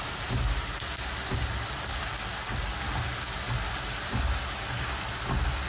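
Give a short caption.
Potato fries deep-frying in hot oil: a steady sizzling hiss with scattered sharp pops and crackles, and a few soft low bumps, about five of them.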